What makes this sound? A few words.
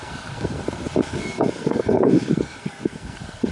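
wind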